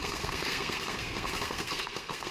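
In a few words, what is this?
airsoft gun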